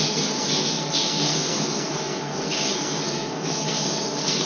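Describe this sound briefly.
Food sizzling on the stove, crackling and spattering in irregular bursts, over a steady faint high hum.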